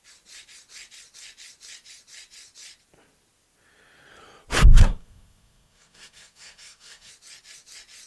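A flat file rasps lightly on a small plastic kit part, smoothing it flat, in quick soft strokes about five a second. There are two runs of strokes, and between them, about four and a half seconds in, one short loud puff of air.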